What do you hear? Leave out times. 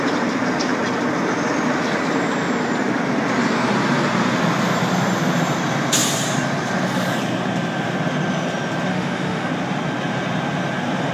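Steady machinery running.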